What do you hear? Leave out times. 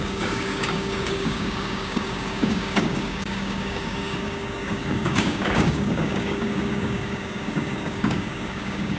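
Zoeller rear-loading garbage truck running with a steady engine and hydraulic hum while its lifter tips and lowers a wheelie bin, with several sharp knocks and clatters of the plastic bin against the lifter.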